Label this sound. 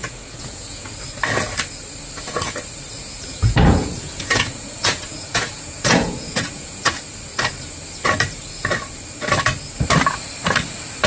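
chopping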